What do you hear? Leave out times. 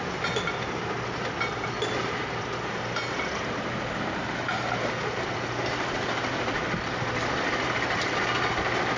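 Heavy diesel construction machinery running steadily.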